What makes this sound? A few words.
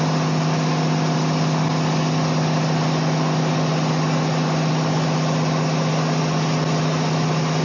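CNC router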